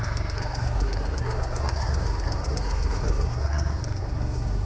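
Tractor engine idling steadily close by, a deep, even throb.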